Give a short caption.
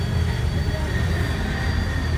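Fly Wing FW450 electric RC helicopter flying overhead: a steady high motor whine that wavers slightly in pitch, over the rush of its rotor.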